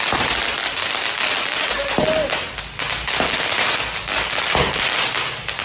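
Firecrackers going off, shooting columns of sparks into the air: a dense, rapid crackle of sharp pops and bangs.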